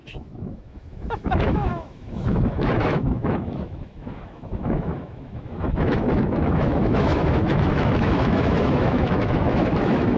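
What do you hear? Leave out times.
Strong, gusty wind buffeting an action camera's microphone as a rumbling roar.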